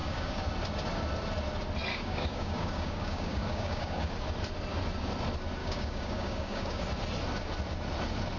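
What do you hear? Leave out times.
Steady drone of a moving bus heard from inside the cabin at road speed: a deep engine and road rumble.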